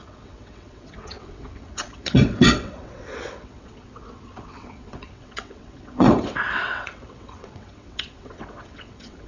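Eating sounds from spicy instant noodles: chewing and slurping, broken by a few sharp clicks about two seconds in and a louder knock about six seconds in, followed by a short breathy rush of noise.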